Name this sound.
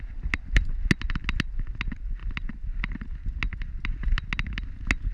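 leash clip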